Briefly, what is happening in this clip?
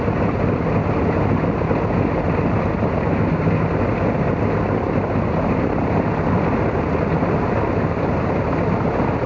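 Ilyushin Il-14's Shvetsov ASh-82T fourteen-cylinder radial engine idling steadily while warming up, its propeller turning slowly.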